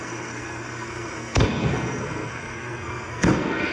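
Two aerial firework shells bursting: two sharp bangs about two seconds apart, each followed by a rolling echo that dies away.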